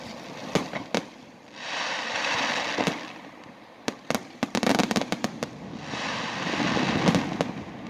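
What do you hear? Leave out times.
Fireworks display: aerial shells bursting one after another, often several in quick succession, with crackling between the bangs.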